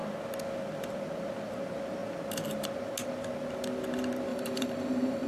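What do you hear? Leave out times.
Small screwdriver loosening the terminal screws on a rebuildable dripping atomizer's metal deck: faint scattered metal clicks and ticks.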